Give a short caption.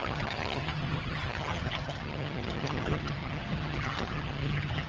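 Shallow seawater sloshing and splashing around a person's legs as he wades between rocks, with wind buffeting the action-camera microphone in uneven gusts.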